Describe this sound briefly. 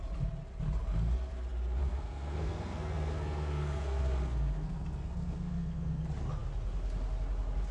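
Tracked vehicle's engine running under load while driving over rough forest ground, heard from inside its cab.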